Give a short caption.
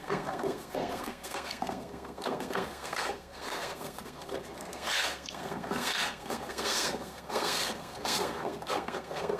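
A printed cardboard sleeve being slid off a white cardboard box: cardboard rubbing and scraping against cardboard in many irregular strokes.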